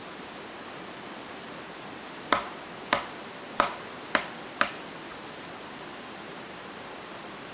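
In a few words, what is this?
chopping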